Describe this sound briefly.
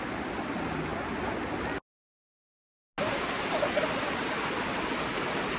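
River water rushing steadily over a line of rocks in a shallow stream.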